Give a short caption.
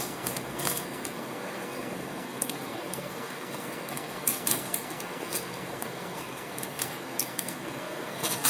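Small kitchen handling sounds: a steel spoon clinking against a stainless steel bowl and scissors snipping open a paper sachet, a scatter of short clicks and rustles over a faint steady hiss.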